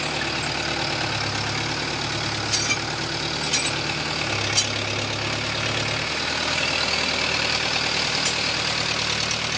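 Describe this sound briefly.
Mahindra Yuvo tractor's diesel engine running steadily while the tractor is driven along, with a few light clicks.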